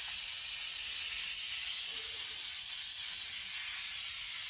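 Aerosol can of spray upholstery adhesive spraying in one steady, continuous hiss.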